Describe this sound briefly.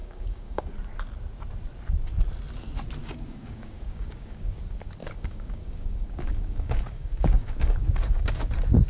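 Knocks and rattles from a mountain biker moving over rocks, over a low rumble of wind on the helmet-camera microphone.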